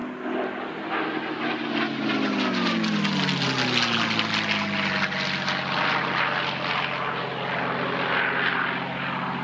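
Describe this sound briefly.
P-51D Mustang's Packard-built Merlin V12 engine as the plane flies past.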